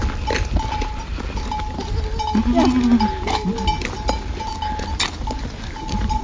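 A herd of goats walking along a road, with bells on the goats ringing in short repeated tinkles and scattered clicks of hooves. There is a short call about two and a half seconds in.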